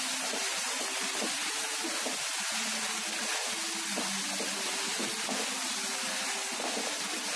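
Chopped onions, tomatoes and fresh mint and coriander leaves sizzling in hot oil in a non-stick kadai as they are stirred with a spatula: a steady frying hiss.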